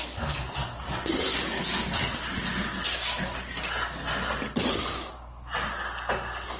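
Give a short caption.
Miniature schnauzer tugging hard on a rope toy.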